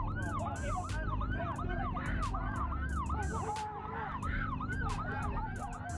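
Ambulance siren at close range, its pitch sweeping rapidly up and down about three times a second, over a low rumble.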